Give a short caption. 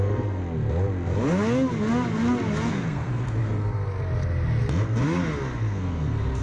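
Snowmobile engine revving up and down over and over as the sled is ridden through deep powder.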